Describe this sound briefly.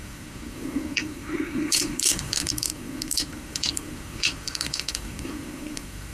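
Plastic drinking-water bottle handled close to the microphone: scattered, irregular crinkling clicks and crackles.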